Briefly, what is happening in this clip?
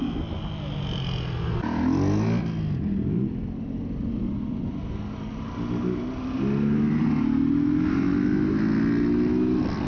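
Small street motorcycle engines revving up and down again and again.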